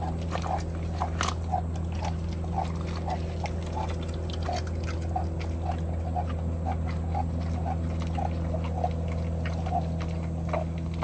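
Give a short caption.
An American bully dog chewing and crunching a raw chicken leg quarter, bones and all, with short repeated clicks and crunches. A steady low hum runs underneath.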